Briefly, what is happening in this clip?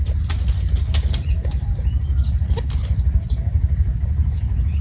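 Crackling rustle of dry leaf litter, a quick run of sharp clicks, as a wild junglefowl walks and scratches over the fallen leaves. A few faint chirps sound over a steady low rumble.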